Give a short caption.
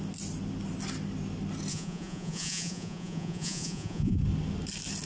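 Crisp crust of fried sfenj (Moroccan yeast doughnuts) crackling as hands tear and squeeze the rings.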